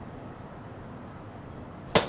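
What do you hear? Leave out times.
Sharp clicks of a table tennis ball being struck by paddles and hitting the paving.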